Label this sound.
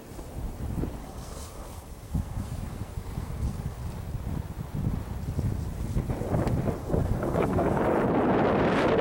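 wind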